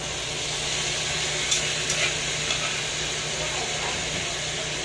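A spatula scraping boiled taro leaves out of a saucepan into a cooking pot, with a few sharp taps of the spatula on the pan around the middle, over a steady sizzling hiss from the pot on the stove.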